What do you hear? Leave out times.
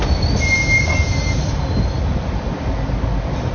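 Subway train slowing to a stop at a station: the low rumble of the wheels eases off.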